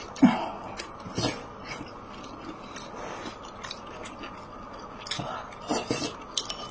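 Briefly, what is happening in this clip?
A person eating close to the microphone: chewing with mouth smacks, and chopsticks now and then clicking against the dishes, scattered at irregular intervals over a steady faint background hum.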